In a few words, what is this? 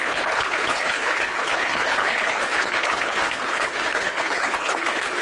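applause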